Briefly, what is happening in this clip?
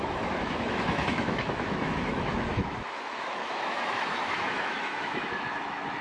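EMD-built WDP-4B diesel locomotive's multi-tone horn blaring as it passes.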